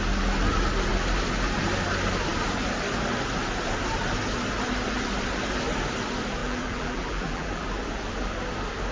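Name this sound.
pond fountain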